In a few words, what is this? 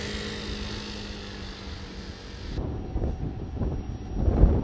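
engine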